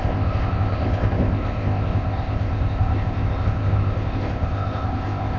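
Diesel road rollers running steadily on a construction site, a deep continuous engine drone, with a faint high beeping tone repeating on and off over it.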